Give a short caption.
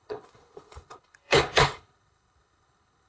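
Trading card being slid into a rigid plastic toploader: faint rustling and small plastic clicks.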